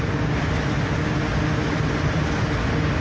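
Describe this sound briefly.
Steady engine drone and road noise heard from inside a moving vehicle's cabin while it drives through a road tunnel, with an even low hum under the rushing noise.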